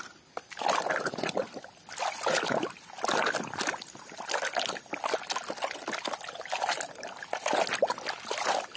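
Water sloshing and trickling in a basin as a muddy plastic toy is swished and rubbed clean by hand, in irregular uneven swishes.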